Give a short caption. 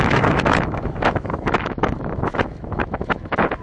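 Wind buffeting the microphone of a camera carried on a moving bicycle.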